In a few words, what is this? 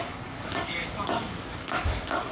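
hopper ball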